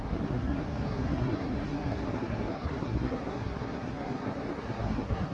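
Steady roar of a large waterfall, water rushing and crashing into the gorge below.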